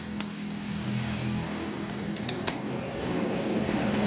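A steady mechanical hum that slowly grows louder, with a few light metallic clicks as a steel exhaust silencer is handled. A louder rush of noise starts right at the end.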